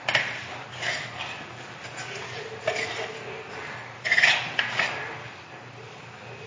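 Light clinks and taps from a steel mixer-grinder jar against a bowl as powdered sugar is tipped and shaken out of it. There are about five short taps, the loudest a little after halfway.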